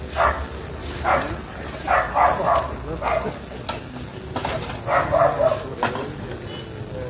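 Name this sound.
dog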